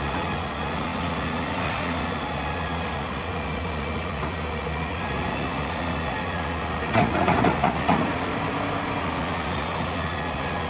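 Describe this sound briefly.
Hyundai wheel excavator's diesel engine running steadily under load, its higher tones rising and falling as the boom and bucket push the machine up onto a lowbed trailer.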